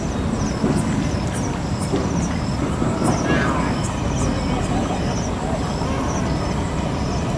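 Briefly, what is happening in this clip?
An insect chirping steadily in an even rhythm of short, high-pitched pulses, over a faint outdoor background.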